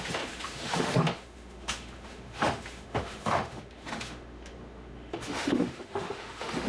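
Plastic-wrapped frozen packs of ground pork sausage being handled and set into plastic freezer baskets. There is plastic crinkling at first, then irregular hard knocks as the frozen packs hit the baskets.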